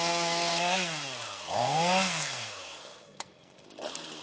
Sound effects > Other mechanisms, engines, machines
Small Chainsaw 3
A small chainsaw cutting down overgrown bushes. Rode NTG-3 (with Rycote fuzzy) into Sound Devices MixPre6. Recorded June 2nd, 2025, in Northern Illinois.
chainsaw, firewood, lumberjack, tree